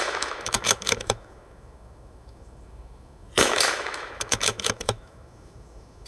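Two shots from a CZ 457 MTR .22 LR bolt-action rifle, about three and a half seconds apart, each a sharp crack with a short fading echo. About a second after each shot comes a quick run of four clicks, the bolt being worked to chamber the next round.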